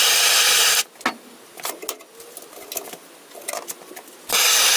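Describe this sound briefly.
MAPP gas hand torch burning with a steady hiss as it heats steel flat bar.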